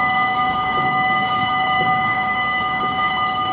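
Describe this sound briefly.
Level crossing warning bell ringing steadily while the barriers are down, the warning that a train is due or passing.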